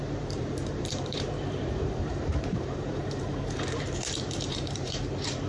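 Hands working at a plastic-bagged product that is hard to open: light plastic crinkling with scattered clicks and taps, a sharp click about three and a half seconds in, over a steady low hum.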